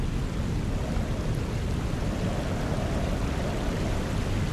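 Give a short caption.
Wind blowing across the microphone: a steady low rushing noise that slowly grows louder.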